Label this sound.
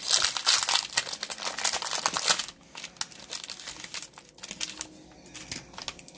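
plastic wrapper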